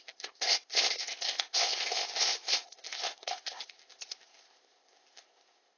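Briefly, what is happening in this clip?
Packaging of a Funko Mystery Mini vinyl figure being opened by hand: crinkling and tearing of its small box and wrapper in two long spells.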